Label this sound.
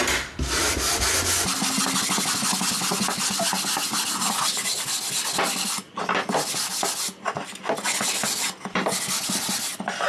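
sanding block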